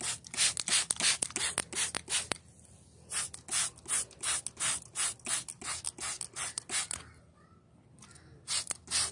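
Hand trigger spray bottle squeezed rapidly, a quick run of short hissing sprays, several a second. The sprays come in two runs, stop about six and a half seconds in, and start again near the end.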